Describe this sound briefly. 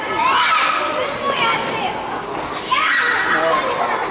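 Many young children shouting and calling out over one another as they play indoor soccer, their high voices echoing in a gymnasium hall.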